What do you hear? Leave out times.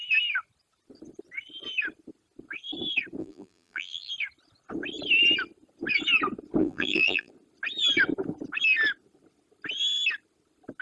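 Short-toed eagle calling.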